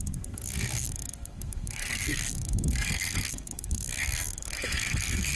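Fishing reel being cranked in repeated bursts while a bass is fought on the line, over a constant low rumble.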